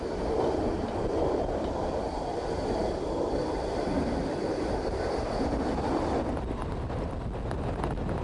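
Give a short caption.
Boeing 727-200F's three Pratt & Whitney JT8D-17R turbofans running with a steady low rumble and a faint high whine, mixed with heavy wind buffeting on the microphone.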